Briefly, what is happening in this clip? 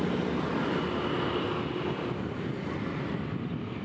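Daewoo-built diesel railcar approaching at low speed, its diesel engine running with a steady drone.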